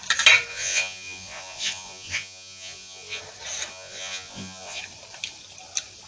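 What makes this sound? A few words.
fork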